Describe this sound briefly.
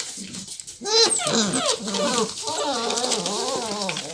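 A litter of English setter puppies whining and yelping.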